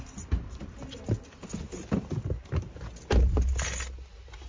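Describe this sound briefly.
Car keys jangling and clicking while a car door is opened and someone gets into the car, with a string of small knocks and handling sounds.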